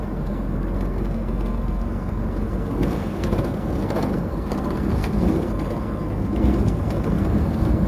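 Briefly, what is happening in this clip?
Otokar Navigo T city bus engine idling steadily while the bus stands at a stop.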